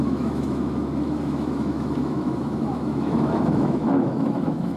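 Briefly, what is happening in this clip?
Diesel engine of a heavy earthmoving machine running.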